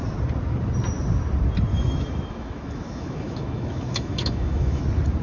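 A steady low outdoor rumble with a few light clicks: one about a second in, then a quick cluster of three about four seconds in.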